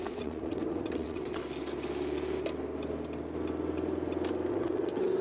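Car engine and road noise heard inside the cabin while the car turns a corner: a steady low hum under a mid-pitched drone, with light clicks running through it, growing a little louder near the end.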